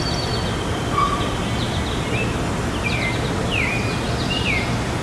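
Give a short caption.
Wild birds calling over steady outdoor background noise.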